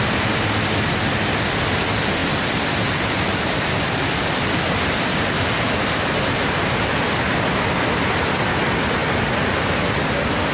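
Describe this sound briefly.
Waterfall in full flood, swollen by heavy rain: a loud, steady rush of falling water.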